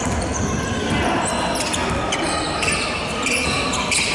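Basketball game in a large echoing gym: the ball bouncing and players running on the hardwood court, with short high sneaker squeaks near the end.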